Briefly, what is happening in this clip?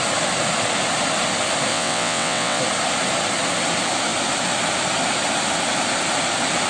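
Steady rushing of water pouring over a small cascade into a pool.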